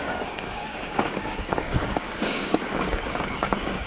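Mountain bike rolling down a loose, rocky trail: tyres crunching over gravel, with frequent knocks and rattles as the bike strikes stones.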